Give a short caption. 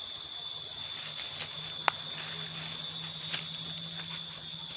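Steady, high-pitched insect chorus.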